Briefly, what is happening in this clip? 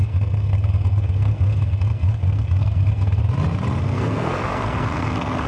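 Super Pro bracket dragster engine idling with a steady low drone.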